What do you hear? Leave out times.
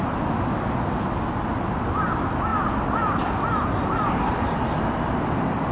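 Steady high-pitched insect drone over outdoor background noise, with two bursts of short chirps.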